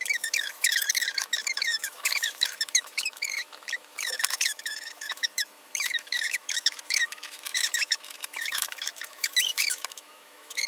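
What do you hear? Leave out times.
A squeaky chair squeaking over and over in short chirps as the seated person shifts and leans while working. Light clicks of metal washers are set down on fabric as pattern weights.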